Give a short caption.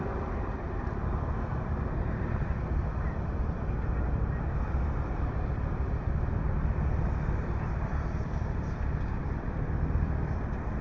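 Steady roadway traffic noise: a continuous dull rumble with no distinct events.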